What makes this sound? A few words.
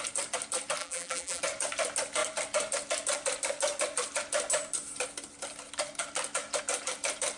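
egg beating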